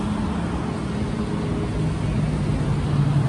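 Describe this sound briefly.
A city bus's engine running as it pulls away from the stop.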